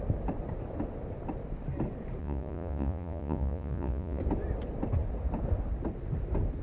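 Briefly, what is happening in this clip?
Wind buffeting the microphone over choppy lake water lapping and slapping against a boat's hull, with frequent small knocks and splashes.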